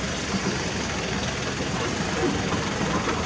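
Heavy diesel engine idling steadily, an even low running sound with no change in speed.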